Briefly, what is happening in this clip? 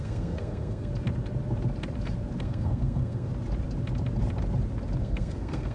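A car driving, with a steady low engine and road rumble.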